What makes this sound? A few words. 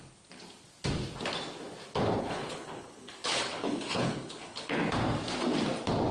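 hammer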